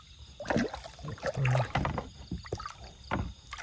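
Water splashing and sloshing in irregular bursts, with a few sharp knocks.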